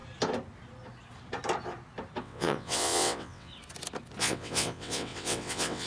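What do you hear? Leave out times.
Cordless driver running in short bursts as it spins out body screws.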